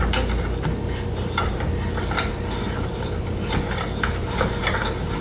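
Small Allen key turning in a bolt head on a metal bench frame as the bolt is tightened: scattered light metal clicks and ticks, a few close together near the end.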